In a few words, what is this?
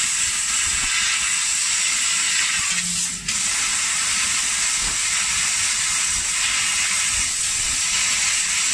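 laser cutter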